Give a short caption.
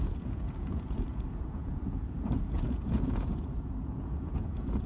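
Car driving, heard from inside the cabin: a steady low road and engine rumble, with scattered sharp pops from fireworks going off around the street.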